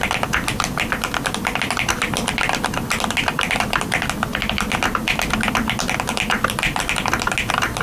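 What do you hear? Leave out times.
Slow typing on a GMMK Pro mechanical keyboard fitted with lubed linear switches.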